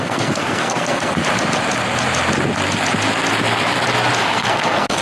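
Footsteps crunching on gravel, an even walking pace of about two steps a second, over a steady outdoor background hiss.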